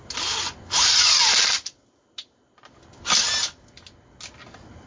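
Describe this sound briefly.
Stihl two-stroke chainsaw, thought to be an MS 250, being pull-started: about six short pulls on the recoil starter crank the engine, the last one longest, and it does not catch and run.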